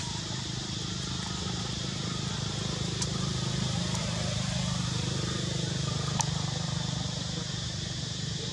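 A steady low engine drone that swells slightly around the middle, with a few faint clicks.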